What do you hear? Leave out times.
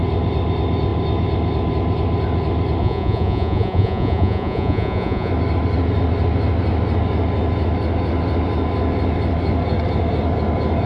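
3000-horsepower HGMU-30 diesel-electric locomotive standing and running its diesel engine.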